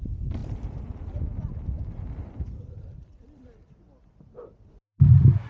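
Low rumble of wind and tyre rolling noise on the camera's microphone as a mountain bike rides a dirt pump track, with scattered small knocks. It stops a little past halfway. A sudden loud rumble starts just before the end.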